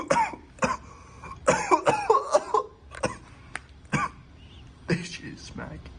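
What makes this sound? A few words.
coughing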